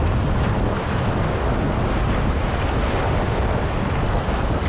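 Steady wind buffeting the microphone over waves washing against jetty rocks.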